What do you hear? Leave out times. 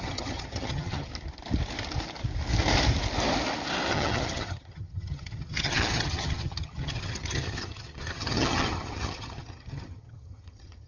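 Large plastic sheet crinkling and rustling as it is handled and spread over a tent.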